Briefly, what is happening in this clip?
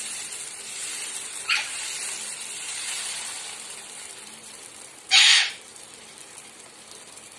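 Dosa batter sizzling on a hot flat griddle (tawa) as it is poured and spread with a ladle.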